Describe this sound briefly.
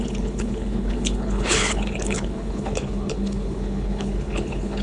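Close-miked eating: a person chewing and biting food.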